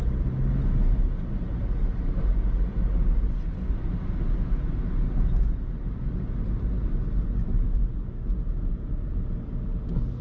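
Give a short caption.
In-cabin sound of a 2010 Skoda Fabia II's 1.6 TDI four-cylinder diesel engine and tyres on a wet road: a steady low rumble.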